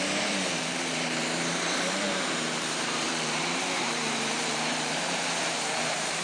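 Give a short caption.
Super stock pulling tractor's diesel engine running flat out under load as it drags the weight sled. The engine note wavers slightly, over a steady hiss.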